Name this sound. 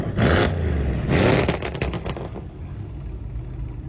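car exhaust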